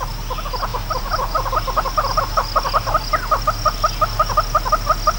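Red-billed hornbill calling: a long, rapid run of clucking notes, about six a second, getting slightly quicker. A steady high-pitched insect drone sits behind it.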